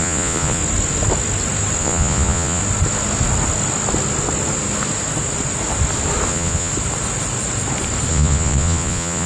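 Steady high-pitched insect chorus buzzing continuously, over a faint low rumble, with a few soft thumps.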